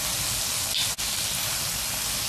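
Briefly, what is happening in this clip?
Fritter batter frying in hot oil in a pan: a steady sizzle, with sharp knocks and scrapes of metal kitchen utensils as the fritters are turned.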